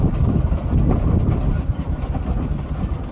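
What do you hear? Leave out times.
Steam roller driving along.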